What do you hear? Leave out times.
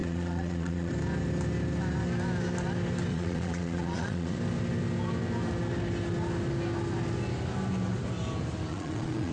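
Cummins NT855 six-cylinder diesel engine of an MCW 302 diesel railcar droning steadily under way, heard from inside the passenger cabin.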